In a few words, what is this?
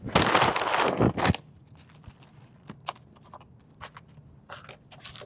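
chip bag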